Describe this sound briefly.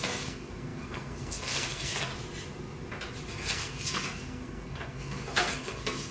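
Playing cards rustling and scraping as they are handled between the fingers: short, irregular scratchy rustles, about a dozen over the stretch, over a faint steady room hum.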